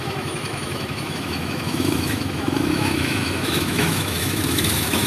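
Road traffic ambience: motorcycle engines running at idle, with people talking in the background. It gets a little louder about two seconds in.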